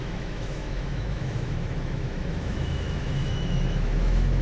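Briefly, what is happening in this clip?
Inside a city bus: its drivetrain runs with a steady low hum while it stands at a red light.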